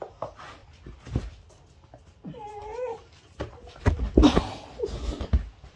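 Dogs scrambling and scuffling on a hard floor with scattered knocks, and a short wavering whine about two and a half seconds in. The loudest part comes about three and a half seconds in, a burst of thumps and scuffling as one dog leaps.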